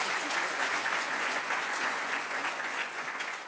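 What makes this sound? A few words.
applause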